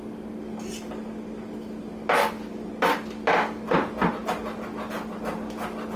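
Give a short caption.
Kitchen knife chopping fresh garlic cloves on a cutting board: irregular sharp taps in short clusters with pauses between. A steady low hum runs underneath.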